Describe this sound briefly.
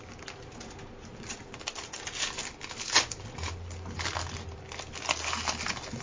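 Foil wrapper of a Bowman Chrome hobby pack of trading cards crinkling and tearing as hands work it open, in irregular bursts with short quieter pauses.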